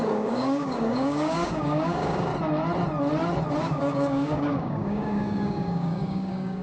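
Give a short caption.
Drift car engine revving hard from inside the cabin, its pitch swinging up and down quickly as the throttle is worked through a slide, with tyres squealing as they spin up smoke.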